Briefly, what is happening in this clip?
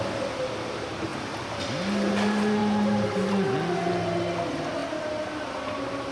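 Pool water splashing and churning as a person is plunged under and lifted back up in a full-immersion baptism.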